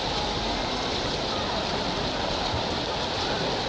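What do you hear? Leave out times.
Steady outdoor swimming-pool ambience: a continuous hiss of splashing water with faint, distant spectator voices.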